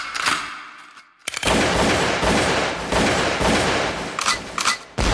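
Two sharp bangs with a long fading tail, then a dense, loud run of cracks and bangs about two a second. A deep low boom comes in near the end.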